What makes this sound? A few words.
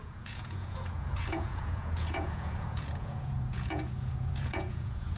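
ratchet wrench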